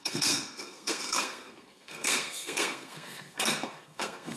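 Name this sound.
footsteps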